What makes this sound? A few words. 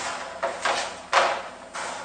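dog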